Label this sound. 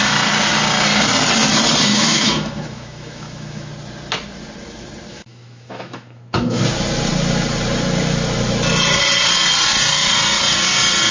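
rock saw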